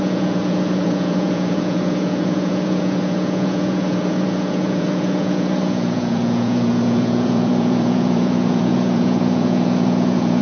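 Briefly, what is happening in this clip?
Beechcraft Bonanza's piston engine and propeller droning steadily in cruise, heard inside the cockpit over a steady rush of air.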